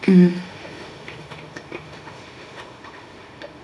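Close-miked chewing of a forkful of food: small, scattered wet mouth clicks and smacks, with a short hum from the eater about half a second in.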